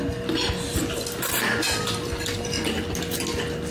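Metal forks clinking and scraping on ceramic plates and bowls as spaghetti is twirled and eaten, in a run of small irregular clicks, with small eating noises.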